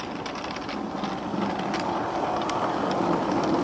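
A 16mm-scale garden railway train rolling along the track, its wheels rumbling on the rails with scattered faint clicks. The sound grows louder as the lit carriages come by close.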